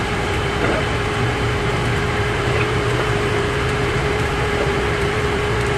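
Steady machine hum with a constant mid-pitched tone, unchanging throughout.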